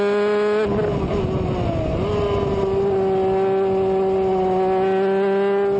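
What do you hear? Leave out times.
250cc superkart's two-stroke engine running at high revs, heard from the kart itself, its pitch dipping and climbing back several times through the laps. Low rushing noise comes and goes under the engine.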